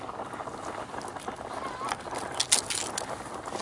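Fillet knife cutting through a small kokanee just behind the head, with a few faint crunching clicks about three seconds in, over steady background noise.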